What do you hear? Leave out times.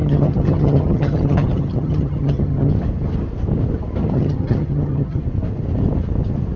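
Passenger train running along the track: a steady rumble with a continuous clatter of wheels clicking over rail joints.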